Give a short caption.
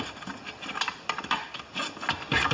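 Hands working a small trimmer carburetor and its rubber fuel lines into a plastic fuel tank: scattered rubbing and scraping with small plastic clicks and taps.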